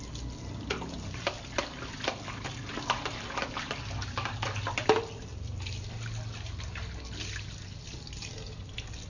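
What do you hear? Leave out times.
Tap water running into a sink while plates are washed by hand, with scattered light clinks and knocks of the plates.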